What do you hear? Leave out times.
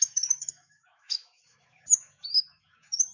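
Kolibri ninja sunbird singing.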